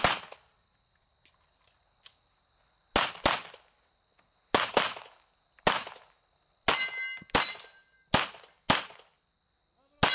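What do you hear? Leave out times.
Pistol shots from a CZ Shadow, fired mostly in quick pairs with short pauses between groups.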